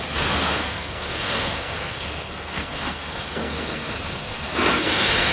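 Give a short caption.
Cutting torch hissing steadily as it cuts through a rusted steel tank.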